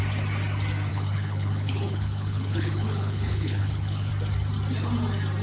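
Reef aquarium pumps running: a steady low electrical hum with a soft hiss of circulating water.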